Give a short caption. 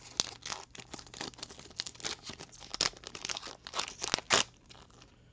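Foil Pokémon booster pack wrapper torn and crinkled by hand: a dense run of sharp crackles and rustles.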